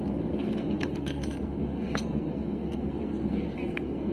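Light metallic clinks and ticks of steel gearbox parts and circlip pliers being handled as a gearbox main shaft is stripped, scattered, with a cluster about a second in and a few more near the end. A steady low hum runs underneath.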